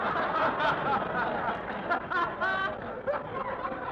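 A live studio audience laughing at a radio comedy gag. Many voices overlap, one laugh stands out clearly about two and a half seconds in, and the laughter thins a little near the end.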